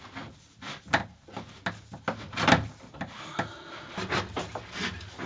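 New red and blue plastic plumbing hoses being pulled through a cramped wooden locker, rubbing and knocking against the woodwork in irregular bumps and scrapes, the loudest knock nearly three seconds in.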